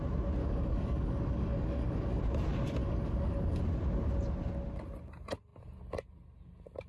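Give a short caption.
Steady low engine and road rumble inside a delivery truck's cab while driving.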